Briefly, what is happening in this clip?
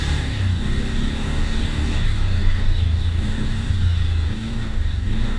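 ATV engine running as the quad is ridden along a rough trail.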